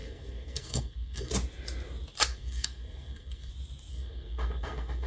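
Hands handling a piece of clear tape and thin nylon cords on a tabletop: a few faint, sharp clicks and crinkles, the sharpest about two and a half seconds in, over a low steady hum.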